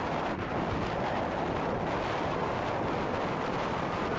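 Steady wind rushing over the microphone through the open roof of a moving car.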